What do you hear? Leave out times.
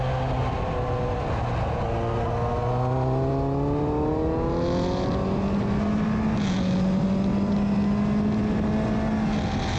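Kawasaki Z900's inline-four engine at track speed, heard onboard with wind rushing over the microphone. The revs drop, climb again and hold steady.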